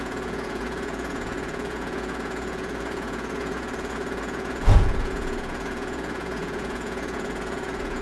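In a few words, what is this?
machine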